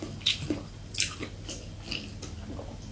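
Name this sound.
chewing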